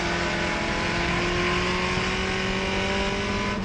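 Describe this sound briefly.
Mini stock race car's four-cylinder engine heard from inside the cockpit, running hard at high revs with a steady pitch.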